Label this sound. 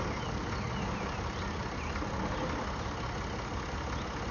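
engine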